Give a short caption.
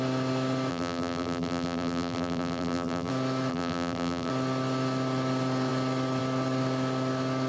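Homemade turbocharger-based jet engine running steadily at idle: a loud, constant drone made of several steady tones, with no change in pitch.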